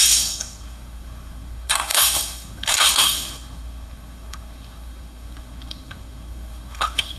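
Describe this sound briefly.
SKS rifle's action being function-tested by hand after reassembly: the bolt is racked back and let snap home, giving a series of sharp metallic clacks in several separate groups.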